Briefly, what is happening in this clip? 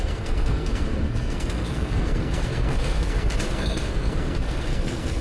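City bicycle rolling over brick paving, its mechanism clicking and rattling steadily.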